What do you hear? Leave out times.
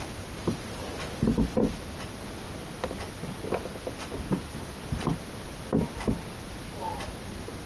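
A bar of goat milk soap being pushed and scraped by hand across a wooden soap planer and beveler, beveling its edges. It gives irregular light knocks and short scrapes of soap and wood against the blade and box, a few of them louder than the rest.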